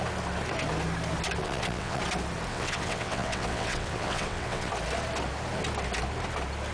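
Heard from inside the cab, a 4x4's engine runs steadily at crawling speed through a shallow rocky river crossing, with water splashing and scattered sharp knocks and clatter as the tyres go over rocks.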